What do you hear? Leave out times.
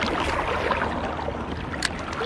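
River water sloshing and gurgling around a wading angler's legs, with a few sharp clicks.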